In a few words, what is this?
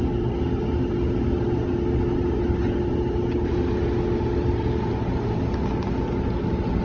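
rumble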